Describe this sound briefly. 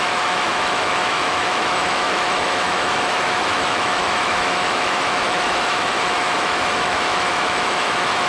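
Electric motor and pusher propeller of an Easystar RC plane running steadily in flight, a constant whine over rushing noise.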